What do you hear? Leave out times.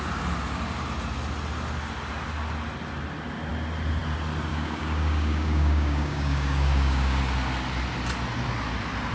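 Road traffic: continuous engine and tyre noise from passing vehicles.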